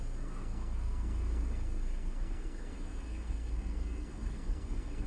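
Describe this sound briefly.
Outdoor ambience: birds chirping faintly now and then over a steady low rumble.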